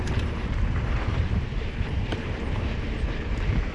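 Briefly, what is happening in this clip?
Wind rushing over the microphone and the rumble and rattle of a Norco Sight VLT electric mountain bike rolling fast down a dirt trail.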